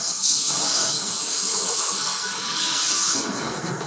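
A steady hissing rush of noise. It swells about half a second in and eases off after about three and a half seconds.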